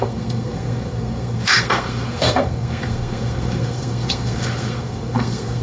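Two sharp clicks about three-quarters of a second apart, with a few faint ticks and a low steady hum under them.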